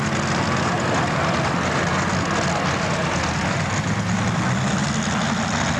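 Engine of a tractor-pulling tractor idling steadily: a low, even rumble with no revving.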